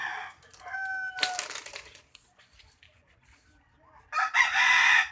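A rooster crowing: one long, loud crow starting about four and a half seconds in, with a shorter, fainter crowing call about a second in.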